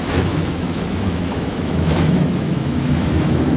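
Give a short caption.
Quad Yamaha 300 outboard engines droning as a center-console boat runs through rough waves.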